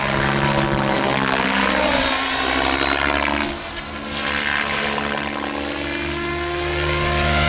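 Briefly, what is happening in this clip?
E7 radio-controlled helicopter flying slow 3D manoeuvres: rotor blade noise and a high motor whine, rising and falling in pitch as it swings about overhead.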